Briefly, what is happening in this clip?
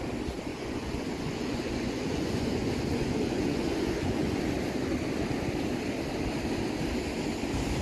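Surf washing onto a sandy beach, mixed with wind rumbling on the microphone; the wash swells and eases slowly.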